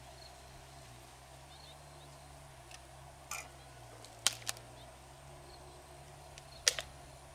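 Freshwater mussel shells clacking against each other as they are handled: one click, then two sharp pairs of clacks about halfway through and near the end, over a steady low background noise.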